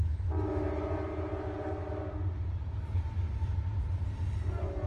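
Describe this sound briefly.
Diesel freight locomotive's multi-chime air horn sounding two long blasts, a short one and a long one, the pattern locomotives blow for a grade crossing. Under it runs the steady low rumble of the passing freight train, with wheels clattering on the rails.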